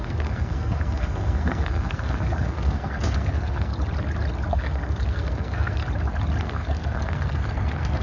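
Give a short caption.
Water running and trickling steadily, with many small scattered drips.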